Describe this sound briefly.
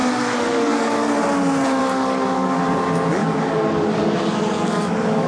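Racing car engines running at speed, their pitch rising and falling as the cars accelerate, lift off and pass. The engine notes change abruptly a few times.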